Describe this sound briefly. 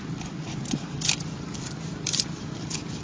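A knife cutting up a whole chicken on a wooden chopping board.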